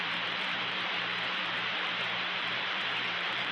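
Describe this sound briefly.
Steady hiss of an open radio communications loop between transmissions, with a low electrical hum under it.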